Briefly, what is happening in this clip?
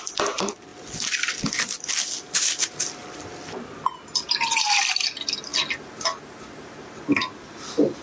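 Wet squishing, scraping and clicking as soft durian pulp is mashed with a spatula in a glass bowl.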